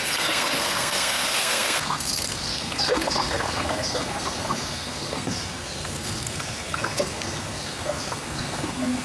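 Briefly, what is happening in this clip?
Canoe being paddled on still water.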